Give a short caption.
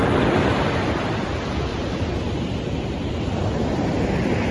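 Ocean waves breaking on a beach.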